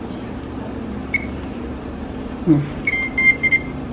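Cordless phone handset beeping: one short high beep about a second in, then a quick run of about four short beeps near the end. A brief vocal sound comes just before the run of beeps.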